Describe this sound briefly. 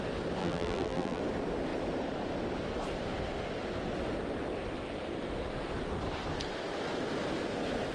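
Ocean surf breaking and washing in, rising and falling in waves, with wind buffeting the microphone.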